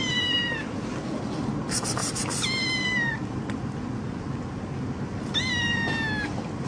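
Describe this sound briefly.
A black-and-white kitten meowing over and over.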